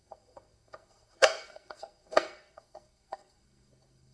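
Bent sheet-aluminium plate being handled and fitted onto a single-DIN storage tray: a series of light clicks and taps, with two sharper knocks about one and a half and two and a half seconds in.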